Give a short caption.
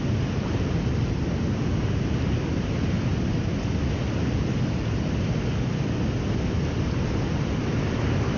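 Whitewater rapids of a creek in high flood, rushing loudly and steadily close around a kayak running them.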